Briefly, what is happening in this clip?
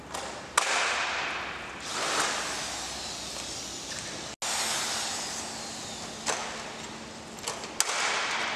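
Blind rivets being set into the aluminium bottom rail of a roller shutter with a long-handled hand riveter.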